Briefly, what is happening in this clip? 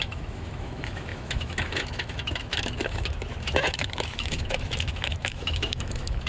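Adhesive tape being pulled off its roll and pressed into place by hand: irregular crackling and rattling.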